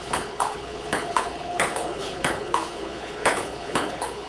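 Table-tennis rally: about ten sharp clicks of the celluloid ball striking the paddles and bouncing on the table, many in quick pairs a third of a second apart.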